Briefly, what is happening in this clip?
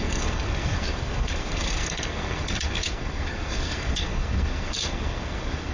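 Scattered light metallic clinks and clicks of via ferrata gear (carabiners and lanyard) against the steel safety cable and iron rungs, at irregular intervals over a low steady rumble.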